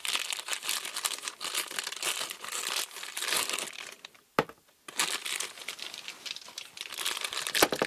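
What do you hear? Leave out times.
Plastic bag crinkling and tearing in two long stretches as a small tie rod end puller is unwrapped. Later come sparse light clicks of the steel puller parts being handled.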